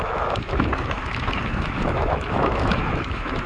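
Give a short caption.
Mountain bike riding down a wet gravel trail: wind rushing over the action camera's microphone, with tyres crunching on the gravel and a steady run of small clicks and rattles from stones and the bike.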